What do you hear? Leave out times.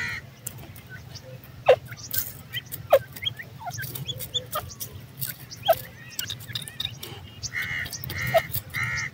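Grey francolin calling in several short series of evenly spaced, repeated notes. Many small clicks and scrapes of the birds scratching and pecking in dry, pebbly soil run between the calls.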